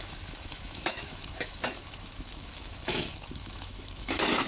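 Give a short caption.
Beaten eggs sizzling as they are poured into a large pan of frying meat over a wood fire.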